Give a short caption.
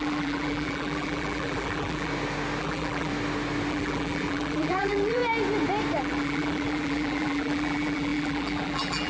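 Stick (MMA) arc welding with a 3.2 mm electrode on steel.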